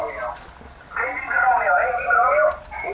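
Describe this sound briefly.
A voice from an HF amateur band, heard through a small radio receiver's speaker. It sounds thin and telephone-like.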